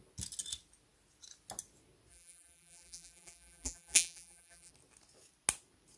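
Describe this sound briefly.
Small hard-plastic Playmobil figure parts being handled, fitted together and set down: scattered, irregular clicks and taps with light handling noise, a few sharper clicks standing out.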